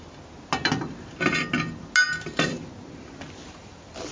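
Clinks and clanks of cast-iron Dutch oven parts being handled: a few short metal knocks, then a sharp ringing clink about two seconds in and another knock, with a faint tap near the end.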